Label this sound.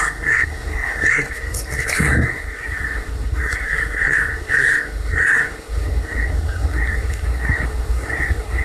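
shrike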